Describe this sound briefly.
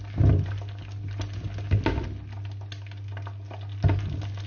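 Egg white with diced tomato and spring onion frying gently in an oiled nonstick griddle pan over low heat, with a fork clicking and scraping against the pan now and then. A steady low hum runs underneath.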